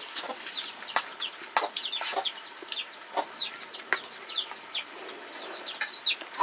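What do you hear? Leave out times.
Chicks peeping over and over, each a short, high, falling chirp, with scattered sharp clicks of a spoon against a dish.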